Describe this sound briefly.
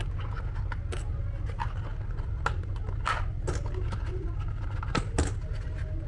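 Hands working cardboard pieces: scattered light taps and clicks, a few sharper ones, over a steady low hum.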